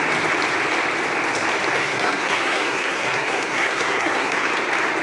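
Audience applauding steadily at the end of a sung piece.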